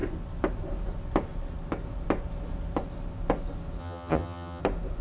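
Sharp plastic clicks of a pen stylus tapping against an interactive whiteboard as words are handwritten on it, about one to two a second at uneven spacing.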